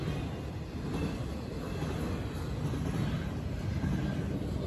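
FEC intermodal freight train cars carrying trailers rolling past close by, with a steady, loud rumble of wheels on the rails.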